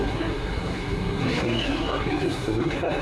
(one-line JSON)
{"title": "Railway Station, Wrocław, Poland - (63) Stations annoucements", "date": "2016-12-03 18:12:00", "description": "Station's announcements - underground.\nbinaural recording with Soundman OKM + Sony D100\nsound posted by Katarzyna Trzeciak", "latitude": "51.10", "longitude": "17.04", "altitude": "122", "timezone": "Europe/Warsaw"}